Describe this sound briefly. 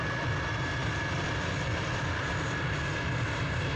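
Airbus A320's two IAE V2500 turbofan engines spooling up to takeoff thrust and running at full power through the takeoff roll.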